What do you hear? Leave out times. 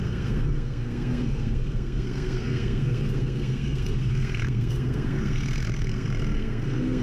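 ATV engine running steadily under load on a sandy trail ride, its pitch rising and falling repeatedly as the throttle is worked.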